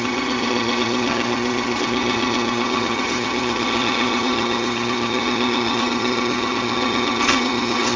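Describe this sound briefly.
Stepper motor of a camera pan-tilt robot turning the tilt axis through a worm gear, stepping at a steady rate: a steady whine at a constant pitch.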